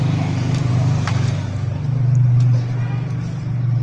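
A vehicle engine running steadily close by, a low hum that swells slightly about two seconds in, with a few sharp taps over it.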